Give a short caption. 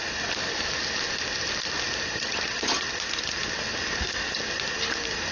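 Sausages and dried squid grilling on a wire-mesh grill over a gas burner.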